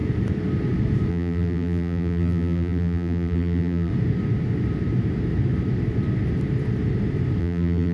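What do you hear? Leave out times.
Steady cabin noise inside a Boeing 787 Dreamliner descending towards landing.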